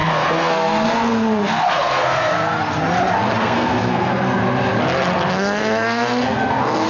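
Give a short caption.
Drift cars' engines revving hard, their pitch rising and falling over and over as the cars slide, with tyres squealing and skidding on the tarmac.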